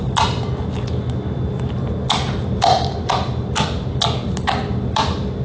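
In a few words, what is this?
slime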